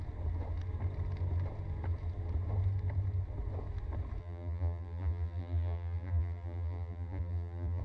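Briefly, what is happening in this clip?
Steady low rumble of a car driving on a wet road in rain, heard from inside the cabin, with a faint engine tone drifting in pitch.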